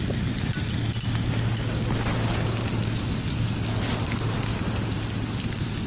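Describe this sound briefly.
Potatoes frying in butter and garlic in a pan on a camping gas stove: a steady sizzle.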